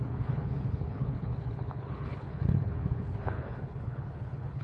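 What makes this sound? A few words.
vehicle engine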